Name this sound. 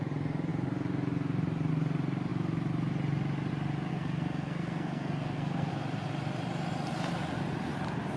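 vehicle engine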